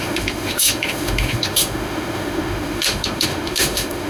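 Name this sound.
dishes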